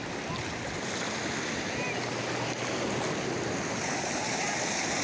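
Steady wash of ocean surf in shallow beach water.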